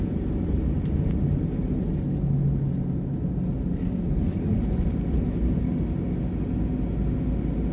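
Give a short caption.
Scania OmniLink city bus heard from inside the passenger saloon on the move: a steady engine drone and road rumble whose pitch shifts a couple of times.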